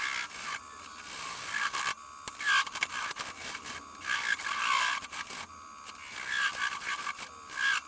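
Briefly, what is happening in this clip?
Parting tool cutting into a spinning sycamore log on a wood lathe, flattening its curved end: a scraping cut that comes in uneven surges.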